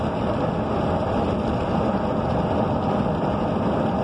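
Steady rumble heard inside a vehicle's cab with the engine running.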